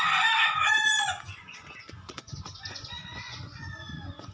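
A rooster crowing: one loud crow lasting about a second and a half, then fainter crowing over the next few seconds.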